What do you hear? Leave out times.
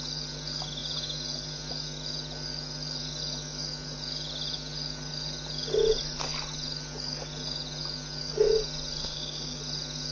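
Night chorus at a waterhole: insects trilling in a steady, rapidly pulsing high band.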